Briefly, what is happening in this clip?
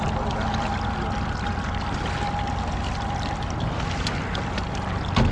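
Fishing boat's motor running steadily with a constant hum and whine over water noise.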